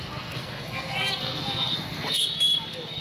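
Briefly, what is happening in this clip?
Street traffic with motorcycle and scooter engines running steadily close by, over a background of people's voices.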